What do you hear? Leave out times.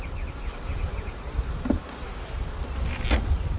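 Honey bees buzzing around an opened hive, with two sharp knocks from the wooden frames and hive tool being handled.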